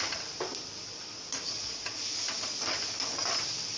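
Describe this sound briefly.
A metal spatula stirring and scraping sliced onion, capsicum and carrot around an aluminium kadhai, with irregular scrapes and taps against the pan over a steady sizzle of the vegetables sautéing in oil.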